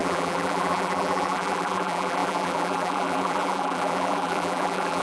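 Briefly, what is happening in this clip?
Power-unit engine of a Frick circular sawmill running steadily with the big circular blade spinning.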